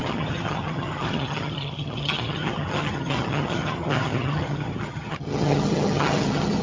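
A 1948 electric mine locomotive (a mine "mule") rolling along rails: a steady rumble of wheels and running gear on track. It steps suddenly louder about five seconds in.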